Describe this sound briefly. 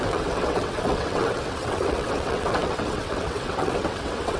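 Steady rain falling on a lake and the willows and grass around it: an even hiss with a dense patter of many small drops.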